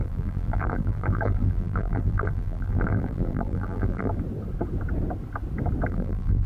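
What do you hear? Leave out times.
Choppy water slapping against the plastic hull of a Mako 12 Angler pedal kayak: a rapid, irregular patter of sharp slaps and clicks. Under it, wind rumbles on the microphone.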